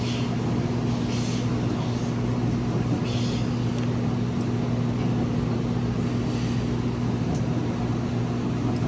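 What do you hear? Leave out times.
Seoul Subway Line 1 express train running at speed, heard from on board: a steady rumble of wheels on rail under a constant low hum.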